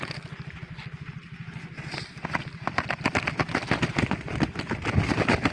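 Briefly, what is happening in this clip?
A shot junglefowl beats its wings against dry grass and leaves in its death struggle.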